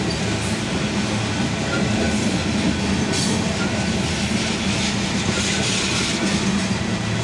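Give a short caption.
Union Pacific covered hopper cars rolling past: a steady rumble and clatter of steel wheels on rail, with a few brief high-pitched wheel squeals.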